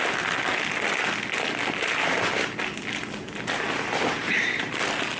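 Clear plastic wrapping crinkling and crackling in irregular bursts as it is torn and pulled open by hand.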